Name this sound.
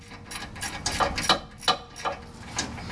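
tools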